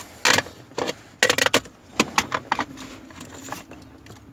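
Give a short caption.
Sharp plastic and metal clicks and clatter as an electric power steering control module is handled and seated onto the steering column's assist motor.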